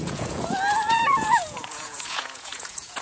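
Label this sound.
child voice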